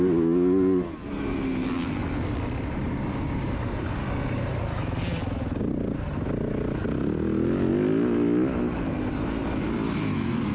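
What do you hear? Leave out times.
2023 Yamaha YZ450F's 450cc single-cylinder four-stroke motocross engine under riding load, revving up and down repeatedly, its pitch rising in several long climbs.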